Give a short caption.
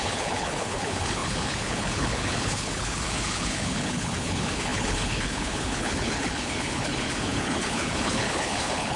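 Freight cars of a long Norfolk Southern mixed freight train (tank cars and covered hoppers) rolling past close by: a loud, steady rumble and clatter of steel wheels on the rails.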